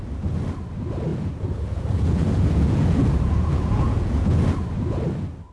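Wind buffeting the camera microphone on a high, open snow slope: a heavy, uneven low rumble that swells and eases, fading out just before the end.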